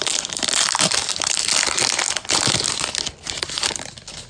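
Foil wrapper of an Illusions football card pack being torn open and crinkled by hand, a dense crackle that fades out about three and a half seconds in.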